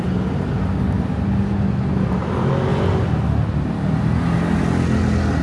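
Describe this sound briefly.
Street traffic: motor vehicles running along the road in a steady rumble.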